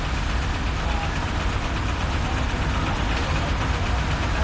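Vehicle engine running, a steady low rumble with no pauses or changes.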